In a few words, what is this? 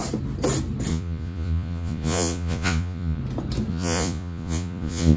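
vegetable peeling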